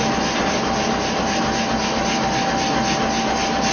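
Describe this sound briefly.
Blacksmith's coal forge burning under an air blast: a steady rushing hiss with a faint steady hum from the blower.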